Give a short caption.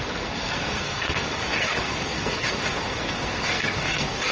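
Light, irregular clicks and ticks from hands handling fly-tying materials and tools.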